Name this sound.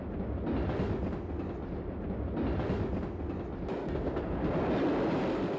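train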